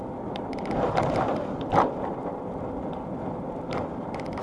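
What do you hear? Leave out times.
Road noise inside a moving motorhome's cabin: a steady rumble with knocks and rattles as it goes over bumps.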